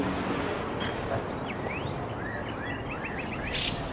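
Small birds chirping in short rising and falling calls, with a quick run of several chirps near the middle, over a steady outdoor hiss.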